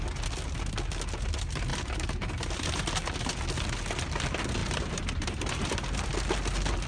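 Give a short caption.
Hailstones and heavy rain hitting a car's windshield and body, heard from inside the car: a dense, unbroken clatter of small impacts.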